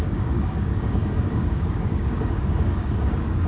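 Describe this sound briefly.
Car driving at freeway speed, heard from inside the cabin: a steady, low road-and-tyre drone.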